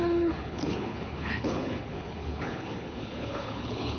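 A woman's word trails off at the start. Then quiet kitchen room tone with a faint steady low hum and one light knock about one and a half seconds in. The grinder is not running.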